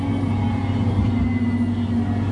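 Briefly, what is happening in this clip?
Tram running along its tracks, heard from inside the front of the car.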